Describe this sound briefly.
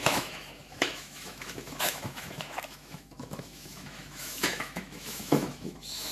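Cardboard shipping box being opened and handled: irregular rustling and scraping of cardboard, with a few sharp knocks.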